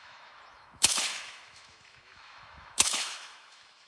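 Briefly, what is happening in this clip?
Integrally suppressed 7.62×39 AK-47 (Aklys Defense Velociraptor, 9¼-inch barrel) fired in deliberate single shots.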